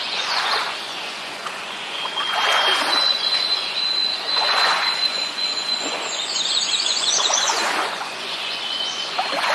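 Birds chirping and whistling, with quick trills and thin held notes, over water washing in soft, regular swells about every two seconds.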